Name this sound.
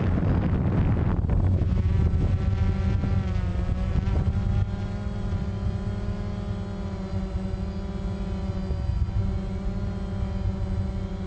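drone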